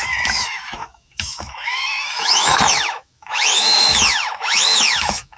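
SCX24 micro RC crawler's small electric motor and gear drive whining in about four throttle bursts, the pitch climbing high and dropping back each time.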